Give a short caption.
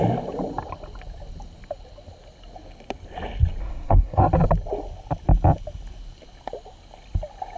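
Muffled underwater sound heard through a submerged camera: water swishing and bubbling as a snorkeler moves.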